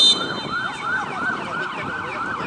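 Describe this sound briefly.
Emergency-vehicle siren sounding throughout, switching between a slow rising-and-falling wail and a fast repeating yelp, over low background noise.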